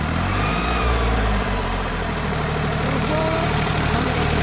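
New Holland 5500 tractor's diesel engine working under load while pulling a super seeder through the field. Its note shifts in the first second, then runs steady.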